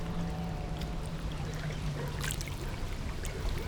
Mariborski otok, river Drava, tiny sand bay under old trees - waves
bright green lights, wave writings change rapidly as winds stirs water flow, it is gone with another before you notice
Kamnica, Slovenia, 26 April